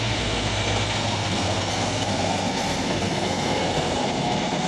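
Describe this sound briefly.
Passenger trains passing close by on a multi-track electrified line: a steady, loud rumble of steel wheels on rail.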